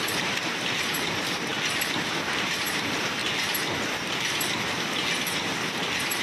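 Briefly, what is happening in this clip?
Automatic paper cup making machine running: a steady mechanical clatter with regular clicking from its moving parts.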